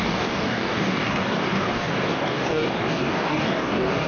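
Steady din of a busy exhibition hall, with many voices chattering at once. A model passenger train rolls along its track through it.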